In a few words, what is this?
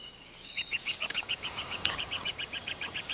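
bird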